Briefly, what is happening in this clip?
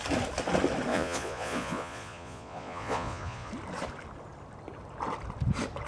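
A flat-coated retriever splashing in water.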